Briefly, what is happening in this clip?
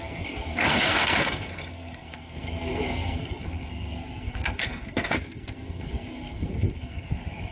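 Pickup truck engine idling with a steady low hum.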